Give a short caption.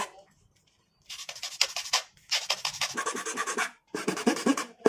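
Flat metal hand file rasping across a small piece of wood in runs of repeated strokes, broken off several times by sudden silences.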